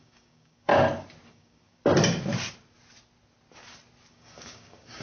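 Two loud clunks about a second apart as the outboard's just-removed lower unit is set down, followed by faint scuffing near the end.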